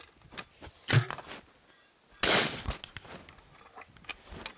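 Two loud gunshots about a second and a half apart, the second with a longer ring-out, with a few small clicks around them.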